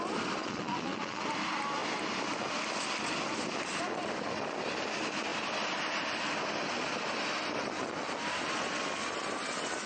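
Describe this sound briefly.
Passenger hovercraft with twin ducted propellers running steadily as it approaches and comes up onto a shingle beach, its propeller and lift-fan noise mixed with air and spray blasting.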